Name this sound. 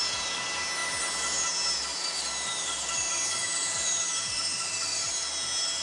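band saw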